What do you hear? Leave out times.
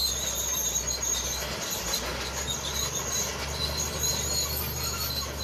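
Crawler bulldozer working, its diesel engine running steadily with a high-pitched squeal and metallic grinding from the steel tracks and undercarriage.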